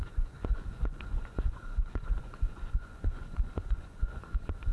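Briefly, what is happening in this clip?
Mountain bike rattling over a loose gravel track, picked up through a handlebar-mounted action camera.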